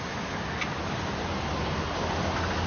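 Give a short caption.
Steady outdoor noise of wind and distant road traffic.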